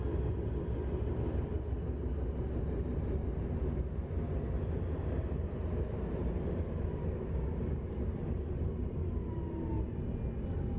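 Nuremberg tram running between stops: a steady low rumble of wheels on rail, with a faint electric motor whine that shifts in pitch partway through.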